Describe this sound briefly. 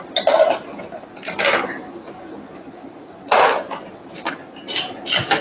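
Metal arthroscopy instruments clicking and clinking as they are handled.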